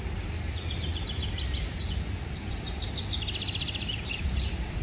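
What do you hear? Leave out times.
A songbird singing fast, high trilled phrases of rapidly repeated notes, over a steady low rumble of outdoor background noise.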